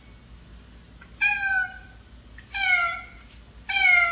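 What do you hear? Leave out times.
Bengal cat meowing repeatedly.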